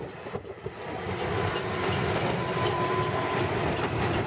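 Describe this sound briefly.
Case tractor engine and a large square baler running steadily as the rig comes close and passes, baling straw from a windrow, with a few brief dips in level.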